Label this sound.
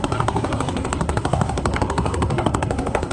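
boat engine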